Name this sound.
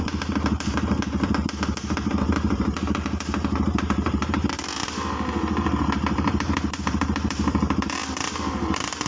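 dirt bike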